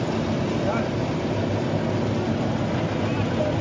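Mini dal mill running with a steady, loud machine drone from its belt-driven motor and milling drum as it splits pulses.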